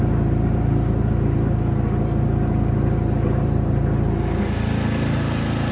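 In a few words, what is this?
outboard motor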